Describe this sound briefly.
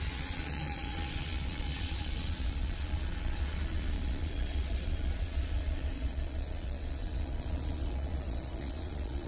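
Several diesel-electric freight locomotives, among them an EMD SD70ACU, passing close by under power: a deep, steady engine drone over steel wheels rolling on the rails.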